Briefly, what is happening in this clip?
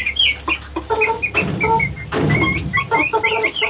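Chickens clucking and peeping.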